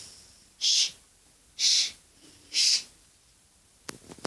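A young girl shushing: four 'shh' sounds about a second apart, followed near the end by a few faint clicks.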